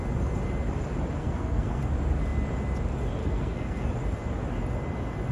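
Steady low rumble of city traffic noise with no distinct events.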